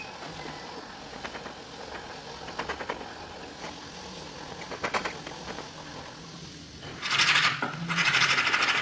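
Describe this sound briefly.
Jewellery bench work on a silver ring.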